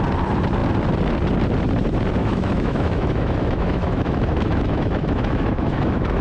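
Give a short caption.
Stock car's engine running under load through a race, heard from inside the stripped cabin, with wind buffeting the in-car microphone as a steady loud rumble.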